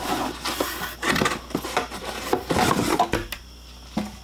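Cardboard box and the packaging inside it being handled and rummaged through: a run of rustles, scrapes and light knocks that dies away about three and a half seconds in.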